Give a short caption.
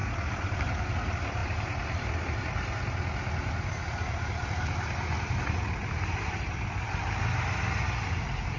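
Engine of a lifted GMC Denali HD pickup running steadily at low revs as the truck rolls slowly away, a constant low hum with no revving.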